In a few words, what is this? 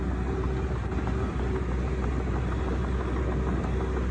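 diesel engine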